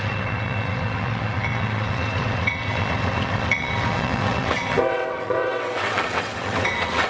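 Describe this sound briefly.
Freight locomotive air horn sounding the grade-crossing pattern: two long blasts, a short one and a final long one, over the building rumble of approaching diesel-electric locomotives.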